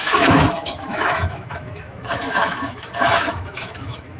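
Clear plastic bag crinkling and rustling in about five short bursts as hands shift the bagged jersey.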